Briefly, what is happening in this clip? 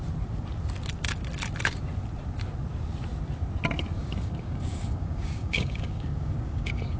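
A pomegranate being pried and broken open by hand: the leathery rind tearing and crackling in scattered small crunches.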